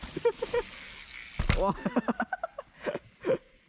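A mountain bike riding past on a dirt trail, its tyres hissing over the soil, with one sharp thud about one and a half seconds in. Short excited shouts from the riders come over it.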